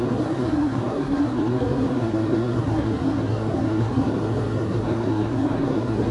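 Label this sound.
machine hum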